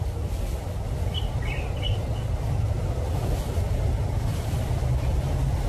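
Steady low rumble with a few short, high bird chirps about one and a half to two and a half seconds in.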